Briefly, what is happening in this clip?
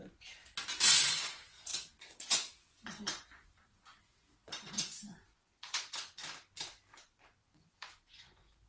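Irregular metallic clinks, scrapes and knocks as a steel ruler and metal clamp bars are handled and fitted against a dibond panel on a CNC router bed.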